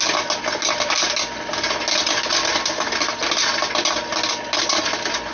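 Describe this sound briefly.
Popcorn popping rapidly in the hot-oil kettle of a Nostalgia Coca-Cola kettle popcorn maker: a dense, unbroken run of pops over a steady hum from the machine's stirring motor.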